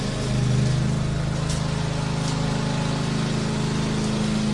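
Lawn mower engine running steadily at a constant speed, an even engine drone with a hiss over it.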